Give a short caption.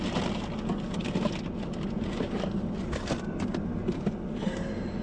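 Brown paper parcel mailers rustling and crinkling as they are handled at a parcel locker.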